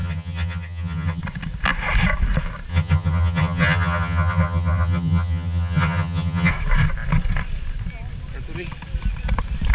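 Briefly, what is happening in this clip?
Wind buffeting an action camera's microphone in gusts, a low uneven rumble with crackling, over faint voices.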